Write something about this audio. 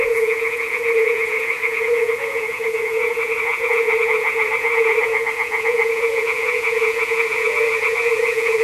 Swamp at night ambiance (pond) in Southern Bohemia (Czech Republic, Europe, Nezarka)
Croaking frogs at spring night
Captured by Zoom H6 (M-S)
Bohemia, croak, croaking, field-recording, frog, frogs, nature, night, pond, swamp